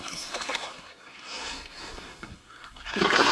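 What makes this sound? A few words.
splash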